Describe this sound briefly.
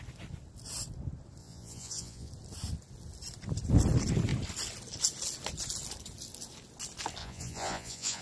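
Footsteps and rustling on mulch, dry leaves and grass from a person walking with a backpack sprayer, in many short irregular crunches and clicks.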